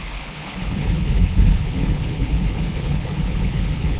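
Heavy rain hissing on a car's roof and windows, heard from inside the moving car over the low rumble of the engine and tyres on the wet road. It grows louder about a second in.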